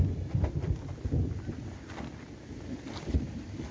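Wind buffeting and handling noise on a handheld phone's microphone: uneven low rumbling gusts broken by a few sharp knocks.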